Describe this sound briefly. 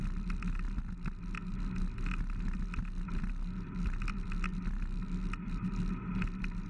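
Steady wind and road noise from a moving bicycle, picked up by a camera mounted on its handlebars.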